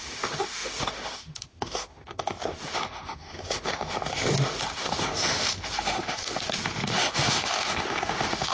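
Blister pack of a carded Matchbox toy being torn and crinkled open by hand: a continuous run of plastic crackling, ripping and sharp clicks.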